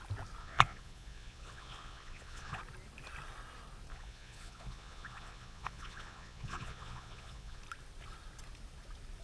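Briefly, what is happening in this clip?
Small waves lapping and sloshing against a GoPro's waterproof housing as it bobs at the surface, with a few sharp knocks.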